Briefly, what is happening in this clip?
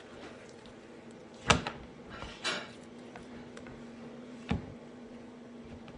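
Hands and slime knocking and scraping against a large hard plastic slime tub.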